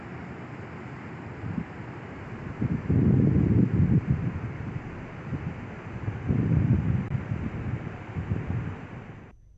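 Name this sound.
rushing water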